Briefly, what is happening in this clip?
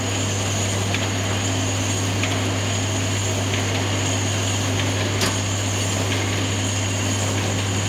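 A paper slitting machine running steadily.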